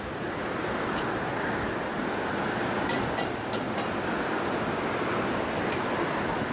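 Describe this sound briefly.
Wind buffeting the microphone, a steady rushing noise.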